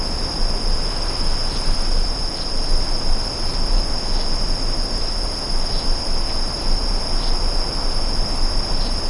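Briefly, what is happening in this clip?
Steady, high-pitched chorus of night insects trilling without a break.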